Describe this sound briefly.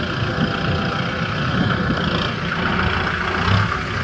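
Farm tractor's diesel engine running under load while ploughing.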